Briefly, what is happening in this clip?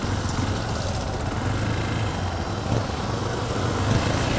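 Motorcycle engine running at low speed in traffic.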